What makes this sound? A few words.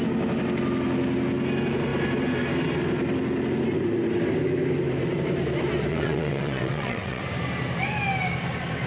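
car engine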